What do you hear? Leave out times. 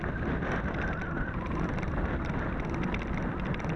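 Mountain bike riding over a rough dirt singletrack: continuous tyre rumble with many small rattles and knocks from the bike, and wind on the microphone.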